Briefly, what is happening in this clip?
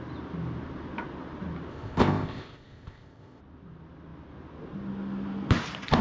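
Rifle shots on a firing line: four sharp reports, each trailing off in a short echo.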